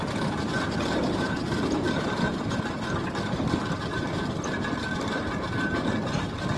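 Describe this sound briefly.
John Fowler steam traction engine moving slowly past under steam, with a steady, dense mechanical clatter of many quick knocks from its motion and gearing.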